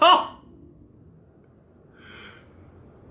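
A man laughing for about half a second, then low room noise with a faint short tone about two seconds in; just before the end, a click and rustle as the camera is handled.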